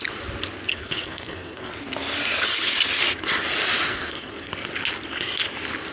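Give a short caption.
Close-up eating sounds of two people eating rice and mutton curry by hand: chewing, lip smacking and wet mouth clicks, scattered irregularly.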